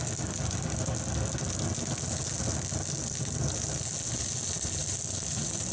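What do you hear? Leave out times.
Octopus-cut red wiener sausages sizzling in oil in a nonstick frying pan on a gas stove: a steady frying hiss, with a steady low hum underneath.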